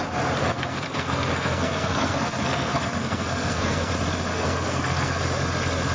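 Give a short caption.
Eicher 551 tractor's three-cylinder diesel engine running steadily under load, pulling a tillage implement lowered fully into dry soil.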